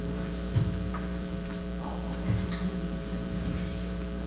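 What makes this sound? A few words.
mains hum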